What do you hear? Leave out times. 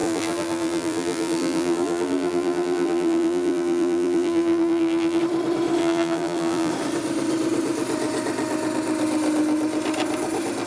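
Makita 98202 horizontal wet wheel sharpener running with a steady motor hum while a planer knife held in its jig is ground on the wet stone wheel.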